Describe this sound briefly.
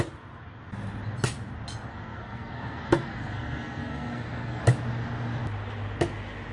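Throwing knives sticking into a wooden plank target one after another.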